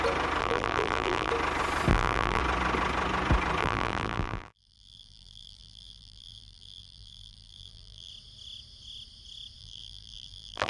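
Tractor engine running with a steady low rumble and knocks. It cuts off abruptly about four and a half seconds in. A quieter stretch follows with a pulsing high chirp, and the engine sound comes back near the end.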